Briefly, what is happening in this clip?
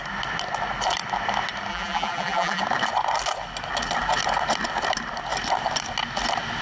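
Skis scraping over hard-packed groomed snow during a downhill run, a continuous rasping hiss that rises and falls in loudness with the turns.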